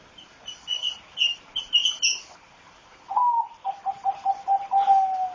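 Rosy-faced lovebirds chirping: a quick run of short, high chirps, then about a second later a lower, pulsing call that slides down slightly at its end.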